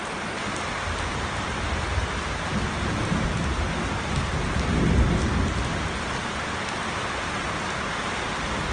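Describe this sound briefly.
Heavy rain falling steadily on foliage and a flooded paved yard.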